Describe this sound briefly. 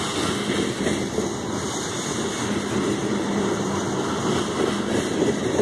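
Covered hopper and tank cars of a freight train rolling past on the track: a steady wheel rumble with rapid clicking of the wheels over the rails.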